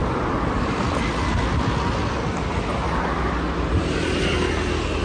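Airbus A380-861 on final approach: the distant, steady rumble of its four Engine Alliance GP7200 turbofans, mixed with wind buffeting the microphone.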